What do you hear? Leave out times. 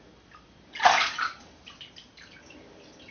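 Bath water sloshing in small splashes as a body moves in the tub.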